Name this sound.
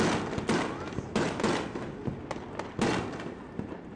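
fireworks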